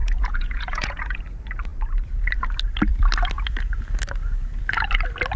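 Seawater sloshing and gurgling around a camera held half-submerged at the surface, with irregular crackles and splashes over a steady low rumble.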